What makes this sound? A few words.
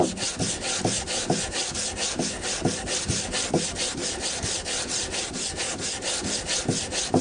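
sanding block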